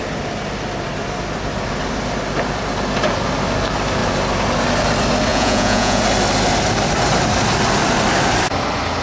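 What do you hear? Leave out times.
MAN TGA 18.530 truck under way.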